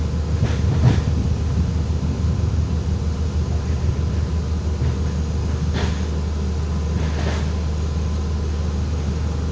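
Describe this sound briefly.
Single-drum vibratory road roller compacting a wet dirt road, its engine and drum making a steady low drone that slowly grows louder as it comes closer.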